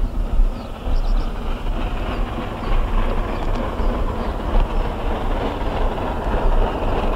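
A3 class single-chimney Pacific steam locomotive No. 4472 Flying Scotsman working a train up a 1 in 175 gradient, heard from a distance and growing slowly louder as it approaches.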